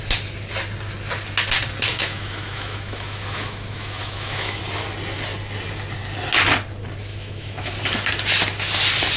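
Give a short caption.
Hands handling a MacBook Pro and its packaging: a few sharp clicks and taps.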